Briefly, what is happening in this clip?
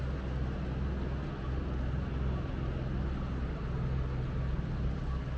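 Steady low rumble of city background noise, with no single event standing out.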